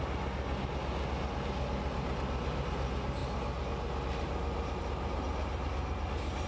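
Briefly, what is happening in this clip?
Passenger train coaches rolling past close by: a steady low rumble of steel wheels on the rails.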